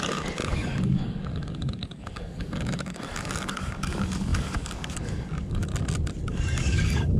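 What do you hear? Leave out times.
Rustling, scraping and irregular knocking from clothing and fishing gear handled close to a body-worn camera, over a low steady rumble.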